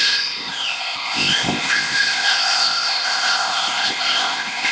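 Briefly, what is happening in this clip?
Kobalt XTR 24V Max 7-1/4-inch brushless cordless circular saw running at full speed with a high whine while cutting a wooden board.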